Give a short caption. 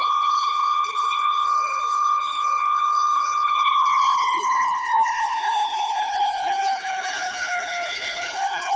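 Fire engine siren wailing.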